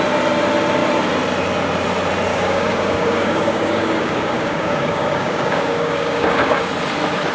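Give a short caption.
JCB crawler excavator's diesel engine running under load with the whine of its hydraulics as the boom and bucket dig and dump soil, the note shifting a few times.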